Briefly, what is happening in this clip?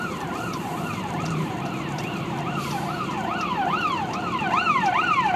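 Emergency vehicle siren: a slow rising wail.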